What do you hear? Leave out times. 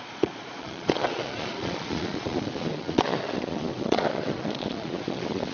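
Consumer fireworks going off.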